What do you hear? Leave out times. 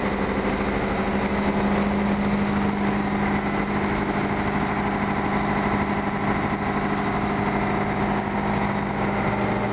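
Steady, loud machinery din of a cargo ship's engine room: running diesel machinery, pumps and electric motors making a continuous drone with a strong low hum and a thin high whine.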